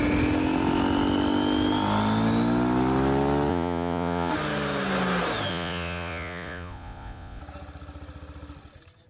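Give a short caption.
Yamaha NVX scooter's single-cylinder engine held at full throttle on the stand.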